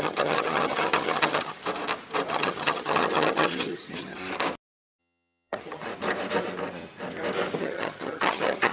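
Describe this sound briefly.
Sandpaper rubbed by hand over smoothing compound on an aircraft wing, a dense rasping scrape of quick strokes as the compound is sanded to the wing's contour.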